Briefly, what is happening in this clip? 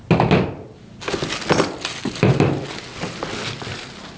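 Plastic and metal parts of a cordless lawn trimmer kit being taken from the box and set down one after another on a table: a run of separate knocks and thunks, mixed with the rustle of parts in plastic bags.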